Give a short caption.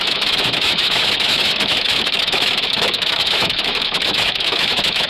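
Hail and rain clattering on a car's roof and windshield, heard from inside the cabin.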